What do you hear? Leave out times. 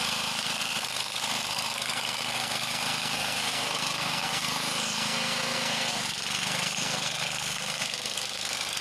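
Small petrol engine of a powered wheelbarrow (muck truck) running steadily as it hauls a load of dirt over rough ground.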